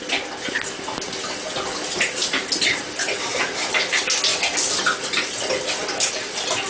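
Great Dane puppy lapping water from a running bathtub spout: an irregular run of quick wet laps and splashes over the trickle of the tap.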